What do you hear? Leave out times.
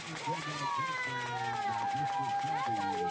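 Spectators shouting and cheering, many voices overlapping at once.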